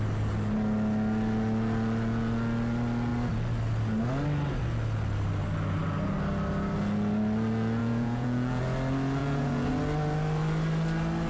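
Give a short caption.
BMW E36 race car engine heard from the cockpit under hard acceleration, very loud, its pitch climbing steadily and dropping abruptly a few times at gear changes.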